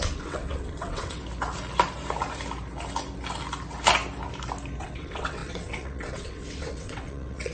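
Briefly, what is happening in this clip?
A large dog chewing a raw whole chicken, with irregular sharp crunches and cracks of bone and wet chewing in between.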